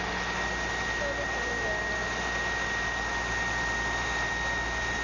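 Fire truck engine running steadily to drive the aerial platform's hydraulics as the platform is lowered, with a steady high whine over the engine noise.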